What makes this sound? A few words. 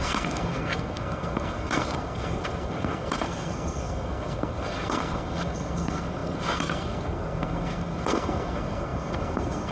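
tennis ball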